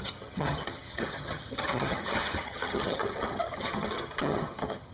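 Cardboard kit box being opened and handled: cardboard scraping and rustling as the inner tray slides out, with a knock about half a second in and a louder thump about four and a half seconds in.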